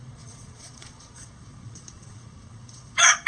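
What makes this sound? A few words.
rooster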